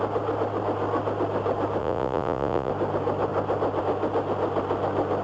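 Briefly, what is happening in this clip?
Kaman HTK-1K intermeshing-rotor helicopter's engine and rotors running steadily as it hovers low and settles to land.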